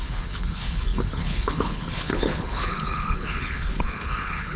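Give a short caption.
Outdoor ambience: a steady high-pitched insect drone over a low rumble, with faint short chirps and scattered sharp knocks, the loudest two late in the stretch.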